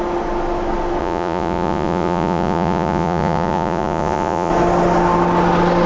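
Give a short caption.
Mori Seiki NV-5000 CNC vertical machining center powered up and standing idle, giving a steady machine hum with several steady tones.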